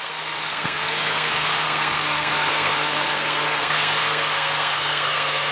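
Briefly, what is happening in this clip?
A 710 W NewBeat angle grinder with a red polishing wheel runs, buffing a metal lock plate with a steady motor whine and hiss.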